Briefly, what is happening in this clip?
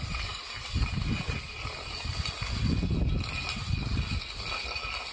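Stainless steel food bowl scraping and rattling across a concrete floor as a puppy shoves it along with its head while eating, in uneven surges.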